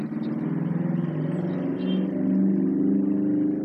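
A vehicle engine running steadily, its pitch wavering slowly up and down.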